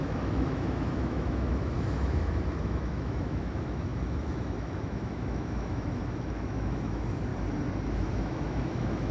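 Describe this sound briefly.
Steady low rumble of distant city traffic.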